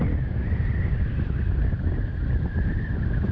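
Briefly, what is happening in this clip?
Wind buffeting the microphone of a moving two-wheeler, with a steady high whine underneath.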